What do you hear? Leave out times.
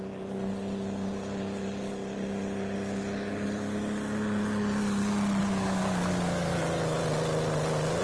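Dodge Ram diesel pickup pulling a sled at full throttle.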